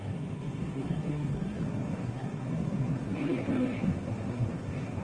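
Steady ride noise of a moving road vehicle heard from inside the cabin: a low engine-and-tyre drone. A brief higher-pitched sound cuts in a little past halfway.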